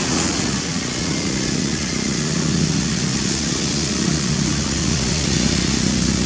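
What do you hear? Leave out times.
A motor vehicle's engine running steadily, a low hum over outdoor background noise.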